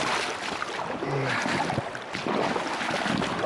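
Footsteps in rubber galoshes splashing and sloshing through a shallow, stony river ford, over the steady rush of the running water, with a few louder splashes a little after halfway.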